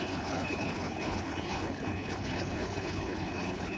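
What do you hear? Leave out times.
Yanmar AW70 combine harvester running steadily while harvesting: a loud, even engine and machinery drone with a deep hum.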